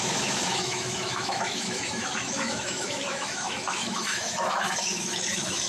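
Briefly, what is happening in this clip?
Hot oil sizzling steadily as fish fry in a pan, with small crackles.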